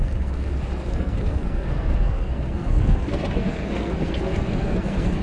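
Seawater washing and swirling among the boulders of a rock jetty, a steady rushing with a low rumble underneath.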